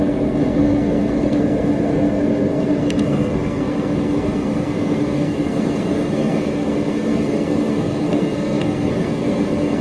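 Steady mechanical hum with a constant low tone from a running machine. Two sharp clicks come close together near the end.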